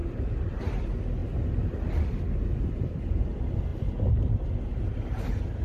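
Wind and road noise in a moving car, a steady low rumble, with three brief whooshes of vehicles passing in the other direction.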